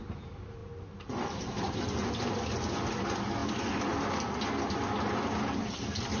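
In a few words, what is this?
water tap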